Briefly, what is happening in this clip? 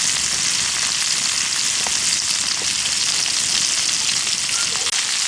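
Pieces of climbing perch (koi fish) sizzling as they fry in oil in a metal wok, a steady hiss with scattered small pops.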